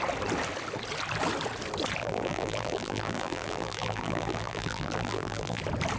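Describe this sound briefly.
Water splashing and slapping against the hull of a Current Designs Storm sea kayak as it moves through light chop, a dense run of small splashes over a steady wash.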